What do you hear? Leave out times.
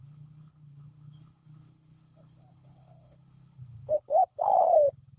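Spotted dove (tekukur) cooing.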